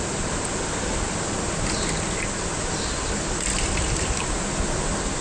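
Water poured from a steel tumbler into small plastic bowls, faint against a steady hiss, with a couple of light knocks of the containers near the end.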